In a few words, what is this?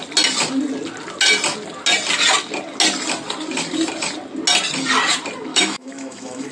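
spatula stirring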